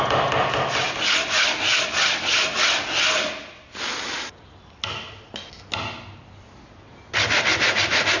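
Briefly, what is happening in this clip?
Wood being sanded by hand with quick back-and-forth strokes, in several long bouts separated by short pauses.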